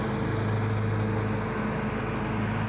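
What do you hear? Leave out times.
John Deere X320 riding lawn mower's engine running steadily at mowing speed with the cutting deck engaged, a steady low hum with a faint pulse, easing slightly as the mower drives away.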